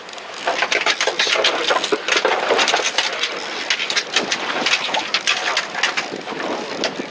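A small baitcasting reel being cranked by hand, with many irregular clicks and rustling over a steady haze of wind and sea noise.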